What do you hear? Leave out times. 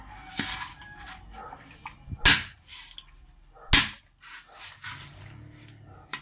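A large knife striking a husked mature coconut to crack its shell open.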